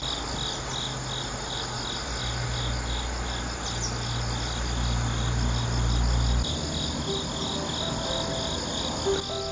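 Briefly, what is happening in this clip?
Crickets chirping in a steady, rhythmic pulse.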